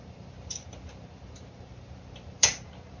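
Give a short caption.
Small metal clicks and clinks of a wrench and adjusting tool on the rocker arm's valve adjuster and locknut of a BMW R90/6 airhead twin, while the valve clearance is being set.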